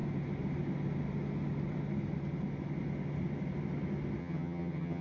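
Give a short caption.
Boeing 737-800's CFM56-7B jet engines heard from inside the cabin while taxiing: a steady engine hum over a rumble.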